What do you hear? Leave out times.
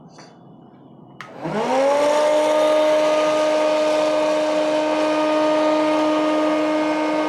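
A few light clicks.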